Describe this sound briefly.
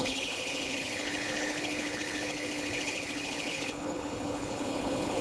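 Electric hand mixer on its stand running, its beaters creaming butter and ground sugar in a stainless steel bowl: a steady motor whine with the beaters churning.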